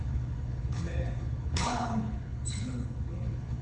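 A man's voice in short snatches, louder about two seconds in, over a steady low hum, with a brief high-pitched squeak a little later.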